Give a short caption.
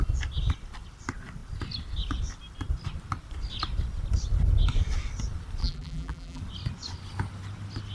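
Football being juggled: irregular soft taps of the ball against foot and knee, over an uneven low rumble.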